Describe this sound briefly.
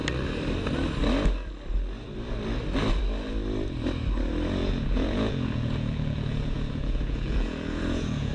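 Enduro dirt bike engine revving up and easing off over and over with the throttle as the bike is ridden over a dirt course, heard close-up from a camera mounted on the bike's front.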